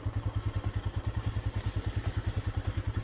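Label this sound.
motorcycle engine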